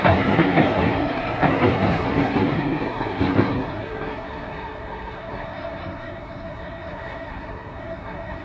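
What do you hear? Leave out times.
Keikyu Line electric commuter train running over a steel girder bridge, its wheels clattering in a quick rhythm over the rail joints.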